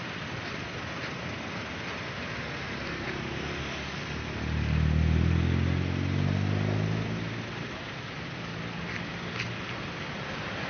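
Roadside traffic noise. A motor vehicle's engine passes close by from about four to seven and a half seconds in, loudest for about two seconds, then fades.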